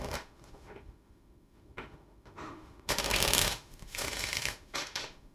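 A deck of Lenormand cards being shuffled by hand, in several short bursts of rustling, the longest and loudest about two and a half seconds in.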